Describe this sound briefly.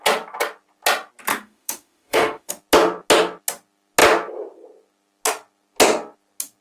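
Small magnetic balls clicking as they snap together, one or two sharp clicks at a time at an irregular pace.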